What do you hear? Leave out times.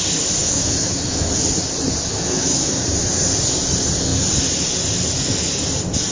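Gravity-feed compressed-air paint spray gun hissing steadily while spraying a motorcycle fuel tank.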